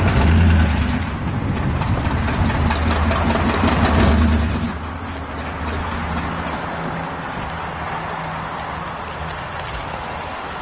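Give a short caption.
Engine of a lowered square-body pickup truck running while the truck moves, its revs rising and falling with a couple of sharper surges.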